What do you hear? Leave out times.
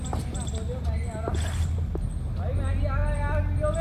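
Open-air ambience of a street cricket game: a steady low rumble on the microphone, a few sharp knocks.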